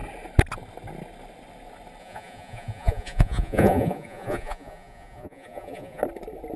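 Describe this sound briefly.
Muffled underwater water noise around a diver's camera: a low rushing that swells and fades, with about half a dozen sharp clicks and knocks.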